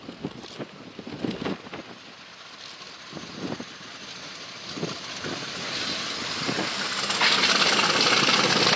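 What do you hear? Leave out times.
Class 50 diesel locomotive 50 015 'Valiant' passing at speed with a train of coaches.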